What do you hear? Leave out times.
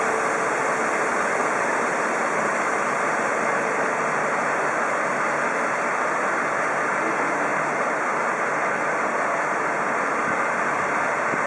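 Steady rush of street traffic with the engines of fire engines and an ambulance running, no sirens, slowly growing quieter.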